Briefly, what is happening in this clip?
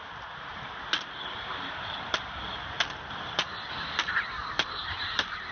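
Toy lightsabers clashing in a duel.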